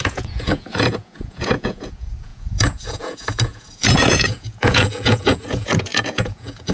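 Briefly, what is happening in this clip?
Two pairs of adjustable pliers clicking, scraping and clattering against the brass nut and body of a compression fitting on 15 mm pipe as the nut is tightened to squash the olive.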